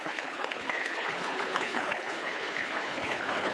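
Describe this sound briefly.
A crowd of schoolchildren applauding.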